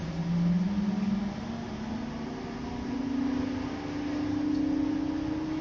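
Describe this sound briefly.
Škoda 28Tr trolleybus's electric traction drive whining and rising steadily in pitch as it accelerates, over the rumble of the ride inside the cabin.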